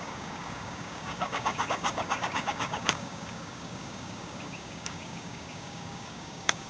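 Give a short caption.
Hacksaw cutting through a rigid plastic pipe.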